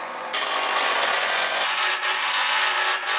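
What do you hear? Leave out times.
Electric wood lathe switching on, its motor humming steadily.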